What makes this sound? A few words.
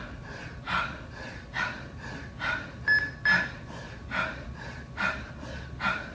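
breathing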